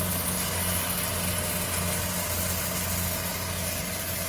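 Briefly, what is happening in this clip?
Rice combine harvester running as it cuts, a steady low engine drone that fades gradually as the machine moves away.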